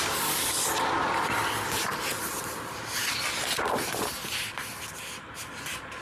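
Pages of a hardcover art book being handled and turned: soft paper rustling with a few small crackles, and a louder crackling sweep as a page turns about four seconds in.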